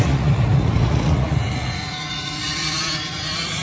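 Small kids' motocross bike engines running on a dirt track: loud at first, easing off after about two seconds, leaving engines revving up and down further off.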